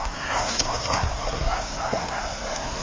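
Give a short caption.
Intermittent animal calls from a pig-hunting dog holding a pig at bay (bailing), over rustling and footsteps through scrub.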